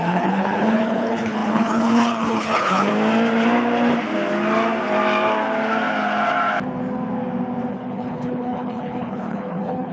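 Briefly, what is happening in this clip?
Drift cars sliding through a corner in tandem: their engines rev up and down repeatedly on and off the throttle while the tyres squeal and skid.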